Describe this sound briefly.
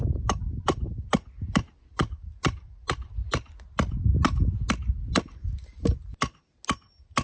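Stihl forestry hatchet splitting a small piece of wood into kindling on a log chopping block.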